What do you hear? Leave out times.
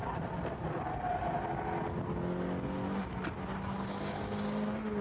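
A car driven hard through a run of bends.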